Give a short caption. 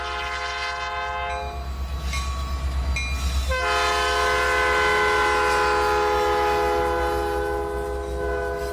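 Norfolk Southern freight train led by GE Dash 9-40CW diesel locomotives sounding its multi-chime air horn in a series of long blasts as it approaches and passes, over the low rumble of the diesel engines.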